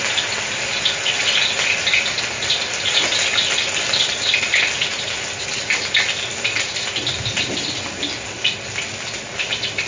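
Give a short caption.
Battered enoki mushrooms sizzling and crackling in hot oil in a stainless steel wok.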